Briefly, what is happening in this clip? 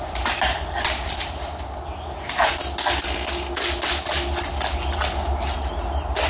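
Repeated bursts of quick, sharp clicks and taps as a scraper blade is worked into the seam between a fibreglass mould flange and its plug, prying the transom section loose.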